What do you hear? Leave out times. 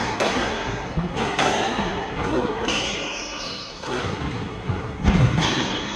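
Squash rally.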